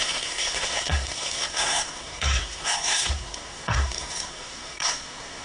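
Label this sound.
frying pan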